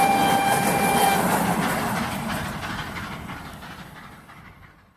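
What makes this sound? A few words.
steam train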